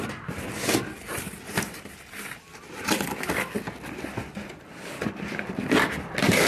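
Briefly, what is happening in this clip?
A package being opened by hand close to the microphone: irregular crinkling, rustling and tearing.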